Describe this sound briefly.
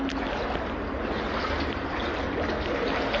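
Shallow brook water running through a brick-lined culvert, a steady splashing, trickling noise, with a couple of sharp clicks.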